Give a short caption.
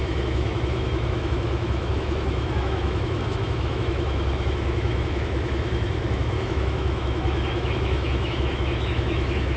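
Steady low vehicle rumble, with a faint steady hum above it.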